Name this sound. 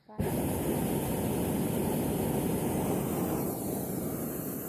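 balloon burner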